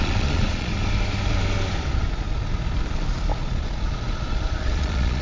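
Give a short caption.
Motorcycle engine running while riding.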